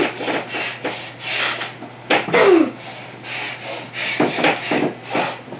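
A boy's grunts and heavy breathing as he wrestles a large plush teddy bear on a bed, with rustling and soft thumps of fabric and mattress. The loudest grunts, falling in pitch, come just after the start and about two and a half seconds in.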